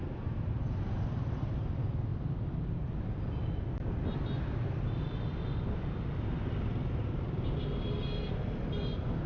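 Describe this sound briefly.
Steady road and traffic noise of a car driving through city streets: an even low rumble that does not let up.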